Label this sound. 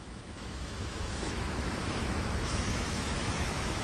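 flowing water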